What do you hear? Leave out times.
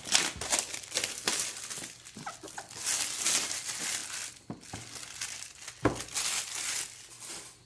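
Clear plastic shrink-wrap crinkling as it is peeled off a boxed laptop, among taps and knocks from handling the cardboard box.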